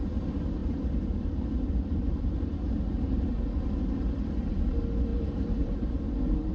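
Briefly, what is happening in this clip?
Vehicle driving along a road: a steady low rumble of tyres and engine.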